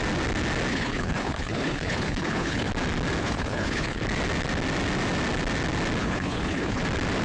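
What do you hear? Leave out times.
Loud, steady road and wind noise of a car driving at highway speed, heard from inside the cabin, with a faint thin whine that slowly rises in pitch.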